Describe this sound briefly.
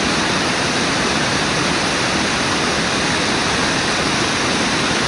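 Steady rush of a low river waterfall and whitewater rapids. It is an even, unchanging roar of falling and churning water.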